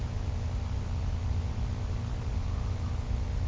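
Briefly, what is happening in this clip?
Loud, steady electrical mains hum with several low pitches stacked, over a layer of hiss.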